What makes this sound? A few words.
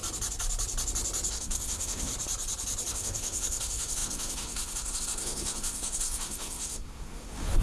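charcoal rubbing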